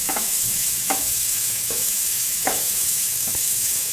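Chopped onions and green chillies frying in oil in a pan, with a steady sizzle, while a wooden spatula stirs and scrapes through them about once a second.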